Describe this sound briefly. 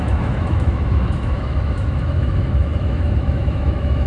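JR East E217-series commuter train heard from inside the passenger car, running at speed.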